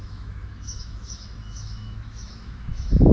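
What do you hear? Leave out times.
Small birds chirping rapidly and repeatedly, short high chirps one after another.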